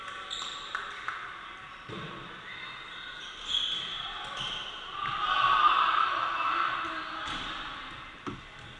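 Dodgeballs hitting and bouncing on a wooden gym floor, a few sharp thuds, amid shouting from players and onlookers in an echoing hall; the voices are loudest about five and a half seconds in.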